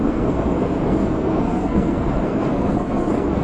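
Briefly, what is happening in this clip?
81-717/714 metro train running at speed through a tunnel, heard from inside a car: a loud, steady rumble of wheels on rail.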